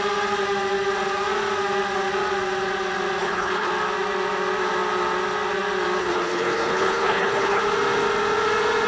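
Electric motors and propellers of a TBS Gemini FPV hexacopter in flight, heard from the onboard camera: a loud, steady buzzing whine. Its pitch dips a little and climbs again a bit past halfway.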